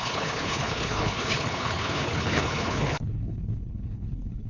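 Steady motor vehicle engine noise with a few faint ticks, which cuts off abruptly about three seconds in and leaves only a low rumble.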